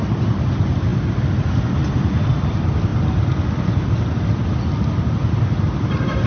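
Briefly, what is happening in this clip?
Steady low outdoor rumble, with faint scraping ticks from a hand-held serrated peeler taking the skin off a fruit.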